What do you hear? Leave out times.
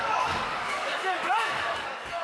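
Ice hockey arena during a stoppage in play: voices and calls echo around the rink, with a few dull thuds.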